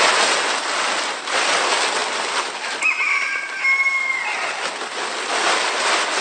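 A rooster crows once, about two and a half seconds in, a wavering start and then a held, level note that stops after about a second and a half, over a steady rustling hiss.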